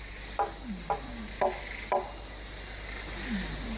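A steady high-pitched insect drone in tropical forest, with four sharp knocks about half a second apart in the first half and a couple of short falling calls near the end.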